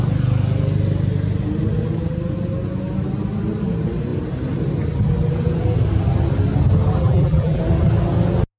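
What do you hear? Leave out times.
Outdoor background: a steady high-pitched insect trill over a low rumble, with faint distant voices.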